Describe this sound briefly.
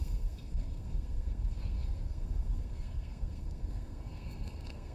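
Steady low outdoor rumble.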